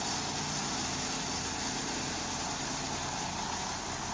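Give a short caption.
Tractor-driven wood chipper running steadily, shredding green tree branches fed in by hand.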